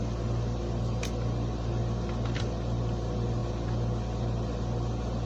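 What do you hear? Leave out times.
Steady electrical hum with a fan-like whir, with a few faint clicks and taps as model buildings and locomotives are handled on the track.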